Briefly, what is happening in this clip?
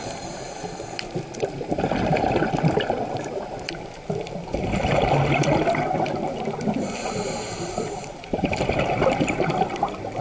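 Scuba diver's breathing through a regulator, heard underwater.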